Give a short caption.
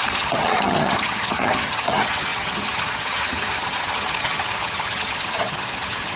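Chopped onions and whole spices sizzling in hot oil in a black wok, with a steel spoon scraping and clinking against the pan as they are stirred.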